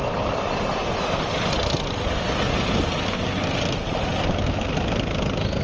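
AMX-30 main battle tank driving slowly, its engine and tracks making a steady, even running noise.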